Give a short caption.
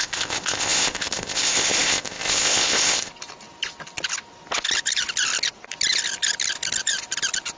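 Sharpening sounds played back many times faster than real time: rapid, choppy scraping of hones along a Ken Onion Storm's steel blade, mixed with high, squeaky chipmunk-like sounds from the sped-up audio.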